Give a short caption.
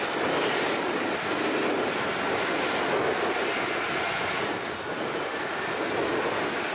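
Heavy tracked earthmoving machinery working: diesel engines running under load with a steady metallic clatter and squeal of steel crawler tracks.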